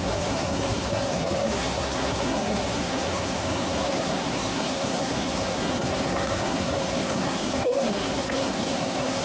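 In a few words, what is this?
creek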